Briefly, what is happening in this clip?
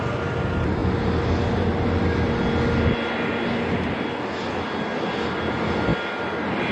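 Steady engine drone with faint whining tones from a destroyer and its harbour tugs under way. The level shifts a few times.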